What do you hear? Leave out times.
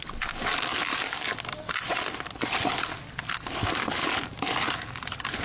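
A wooden spoon tossing sliced cow intestine with crushed peanuts in a red plastic bowl: a quick, irregular run of wet scrapes, clicks and knocks of spoon on bowl.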